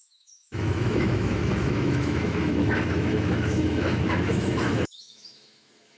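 Steady engine and road rumble heard from inside a moving bus, starting abruptly about half a second in and cutting off suddenly about four seconds later.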